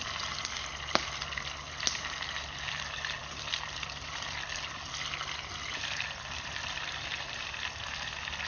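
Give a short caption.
Wood campfire crackling with sharp, separate pops.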